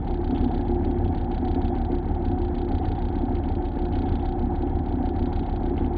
Cronulla, NSW, Australia - Ferry From Bundeena To Cronulla, Contact Microphones On The Metal Rail
Two JrF contact microphones (c-series) to a Tascam DR-680.